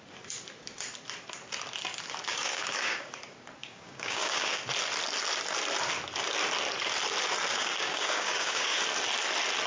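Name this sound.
plastic bag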